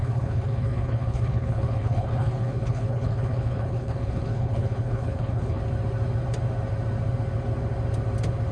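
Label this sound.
tractor engine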